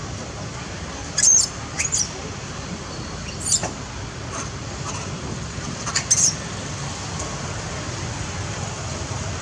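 Macaques giving about four short, high-pitched squeaks, spread over the first seven seconds, over a steady low background rumble.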